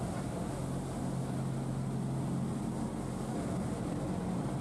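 Off-road race buggy's engine running steadily: a low hum under a broad rushing noise, whose high part drops away just before the end.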